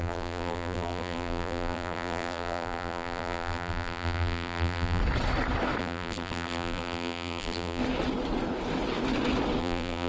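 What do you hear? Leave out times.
Canyon Spectral AL 6.0 mountain bike riding down a dirt trail.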